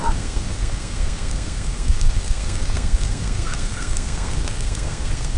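Woodland ambience: a steady low rumble of wind on the microphone with faint scattered ticks and two faint short high notes.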